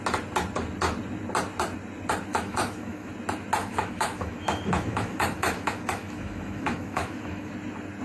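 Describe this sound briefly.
Metal spoon clinking against a ceramic bowl while stirring thick chocolate cake batter.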